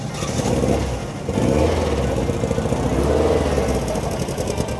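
Air-cooled 2180cc Volkswagen engine of a shortened VW bus running at low speed, its steady low note louder from about one and a half seconds in.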